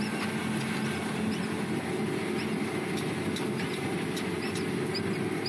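John Deere 3520 sugar cane harvester running steadily under load, heard from inside its cab: a constant engine and machinery drone with a steady hum, and scattered light ticks.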